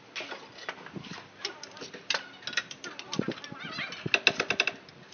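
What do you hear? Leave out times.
Fired clay roof tiles clacking and a trowel scraping and tapping as tiles are set into mortar, a scatter of sharp clicks and knocks.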